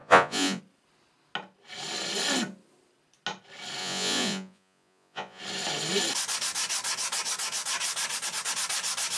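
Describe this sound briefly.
Sandpaper rubbed back and forth over a wooden knife handle.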